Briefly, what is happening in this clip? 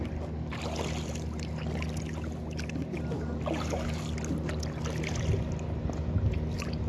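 Water splashing and trickling around an inflatable kayak as it is paddled.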